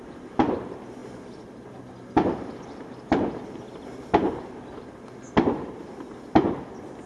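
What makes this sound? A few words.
fireworks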